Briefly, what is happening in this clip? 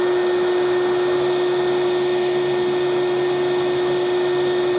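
Steady mechanical hum of a running K40 CO2 laser cutter setup, with a few faint clicks of parts being handled.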